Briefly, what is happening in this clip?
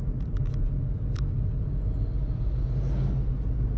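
Cabin noise of a Volkswagen Fox under way.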